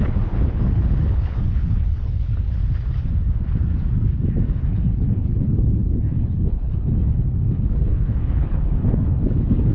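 Steady, heavy wind buffeting the microphone of a camera carried by a skier moving downhill, with the hiss of skis sliding on packed snow above the low rumble.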